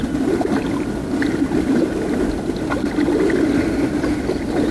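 Kayak paddle blades dipping into calm water: small splashes, drips and gurgles with each stroke, and a few light knocks.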